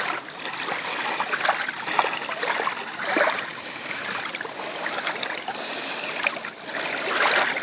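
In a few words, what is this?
waves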